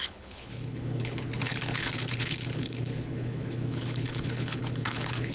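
Paper and journal pages being handled and rustled, with short crinkly scrapes. About half a second in, a steady low electrical hum begins underneath and keeps going.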